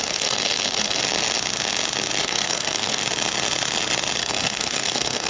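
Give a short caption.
Wire-feed (MIG) welding arc crackling steadily as weld is laid on to build up a worn steel rerailing frog.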